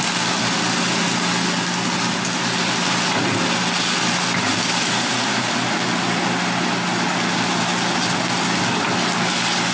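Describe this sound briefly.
Fish and vegetables shallow-frying in oil in a cast-iron pan.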